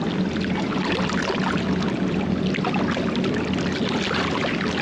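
Steady wind on the microphone over small waves lapping and splashing against the rocks at the water's edge.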